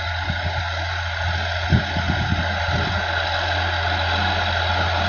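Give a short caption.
Sonalika DI-50 RX tractor's diesel engine running steadily under load while it pulls a rotary tiller through the soil.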